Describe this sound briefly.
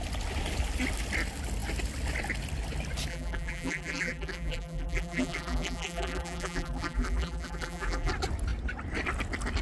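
A flock of ducks quacking repeatedly while being fed, many short calls overlapping, over a low steady rumble.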